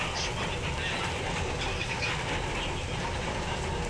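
Metro Manila MRT Line 3 train running steadily on its rails, heard from inside the passenger car as a continuous rumble.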